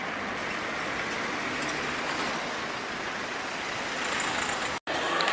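Steady outdoor street ambience with road traffic noise. It cuts out for a moment near the end and gives way to the chatter of a crowd in a large, echoing lobby.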